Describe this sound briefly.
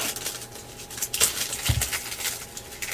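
Foil trading-card pack wrappers crinkling and tearing, and cards being handled, in several short rustling bursts.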